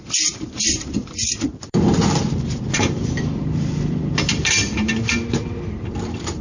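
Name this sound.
ratchet wrench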